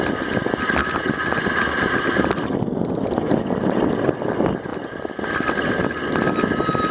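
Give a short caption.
Wind rushing over a bicycle-mounted camera microphone, with tyre noise from a bicycle rolling on a paved path.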